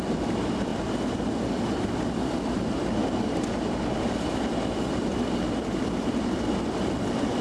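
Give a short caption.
Steady in-cabin rumble of a vehicle driving on a snow-covered road: engine and tyre noise with no break.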